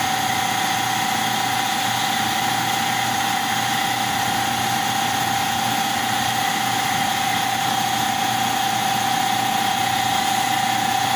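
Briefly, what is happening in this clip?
Bao Yuan Tong CNC laser cutting machine running steadily as it cuts a sheet: an even machine hum with a constant mid-pitched whine.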